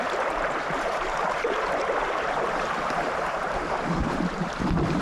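River water flowing over a shallow riffle, a steady, soft rushing. A few low thuds come in near the end.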